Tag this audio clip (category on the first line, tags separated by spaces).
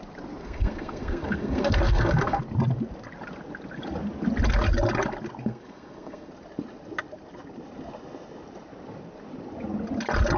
Soundscapes > Nature
ocean coast bubbly zoom trogir field-recording seaside croatia shore sea beach tidalwaves waves water rocks